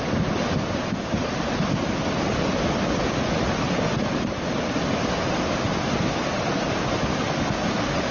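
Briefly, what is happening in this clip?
Flash-flood water rushing and churning down a rocky creek bed.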